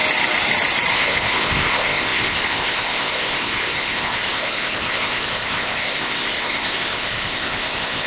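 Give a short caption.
Band sawmill running steadily, its blade cutting lengthwise through a large log, with a steady high whine over the noise.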